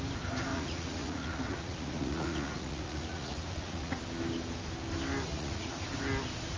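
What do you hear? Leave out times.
A flying insect buzzing with a low hum that shifts in pitch.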